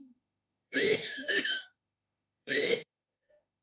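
A man coughing and clearing his throat in short bursts: one at the very start, two close together about a second in, and one more near three seconds.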